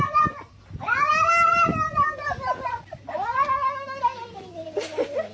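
Domestic cat yowling: one short meow, then two long drawn-out calls that rise and then fall in pitch, the last one sliding down low at its end.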